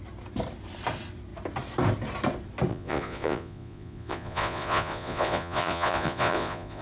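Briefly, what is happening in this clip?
Packaging being handled during a toy unboxing: a cardboard box and a clear plastic blister tray clicking, tapping and rustling in scattered bursts with quiet gaps.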